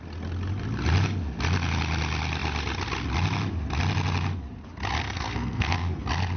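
Car engine running hard at high revs as the old sedan drives across a grass field, the pitch stepping up about a second in and easing off briefly about halfway through.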